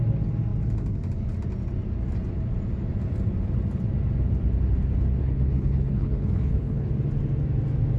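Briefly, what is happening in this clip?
Scania DC13 inline-six diesel of a Scania K440IB coach running under way, heard from inside the passenger cabin as a steady low drone whose pitch drifts slightly up and down.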